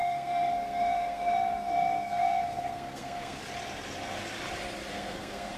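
Japanese level-crossing warning bell ringing in an even repeating pattern of about two strokes a second. About two and a half seconds in, the running noise of an approaching train comes in and partly covers the bell.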